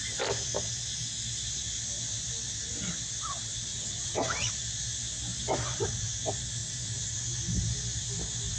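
Baby macaques giving short, high squeaks several times, over a steady high insect drone.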